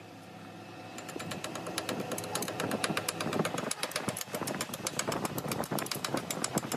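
Arc welding on a truck differential pinion shaft turning in a lathe: a dense, rapid crackle that starts about a second in and keeps going, over a low steady machine hum.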